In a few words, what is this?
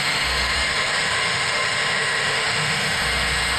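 concrete saw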